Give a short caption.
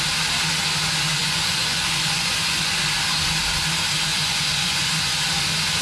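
Steam locomotive's safety valve blowing off.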